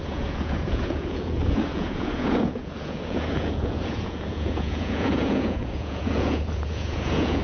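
Wind buffeting a body-worn camera's microphone while riding a snowboard downhill, with the board's edge hissing and scraping over the snow, swelling now and then as it turns.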